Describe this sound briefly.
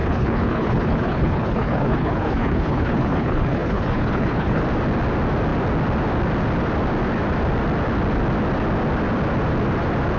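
Heavy wind rush and road noise on a motorcycle-mounted camera at highway speed, loud and unbroken, with a low steady engine hum underneath.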